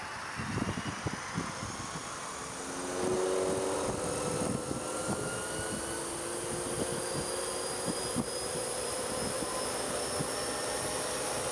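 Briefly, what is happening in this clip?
Electric RC helicopter (Ikarus Eco 8) spooling up.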